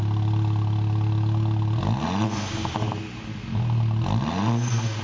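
Volkswagen MK7 GTI's turbocharged 2.0-litre four-cylinder idling through an AWE Track Edition exhaust. The engine is revved twice, about one and a half seconds in and again near the end, each rev rising and then dropping back to idle.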